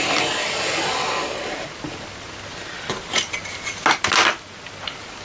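Pencil scratching a long line along a steel ruler on thin plastic card for about two seconds. A few sharp knocks follow about four seconds in.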